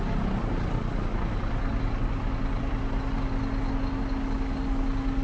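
Diesel engine of a Scania double-decker coach running close by, a steady drone. A steady hum comes in about two seconds in.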